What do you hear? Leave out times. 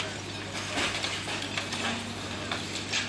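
Long-reach demolition excavator at work: a steady low engine hum under irregular cracks, clinks and clatter as its hydraulic crusher jaw breaks concrete and debris falls.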